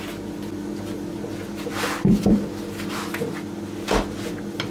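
Hands handling and setting down a folded, cheese-filled yufka pastry on a silicone baking mat: two soft thumps a little after two seconds in and a sharp tap about four seconds in, over a steady low hum.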